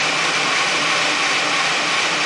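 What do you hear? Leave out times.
Electric motors and gearbox of a pink Barbie Corvette Power Wheels ride-on toy car whining steadily as its plastic rear wheels spin on asphalt in a held burnout.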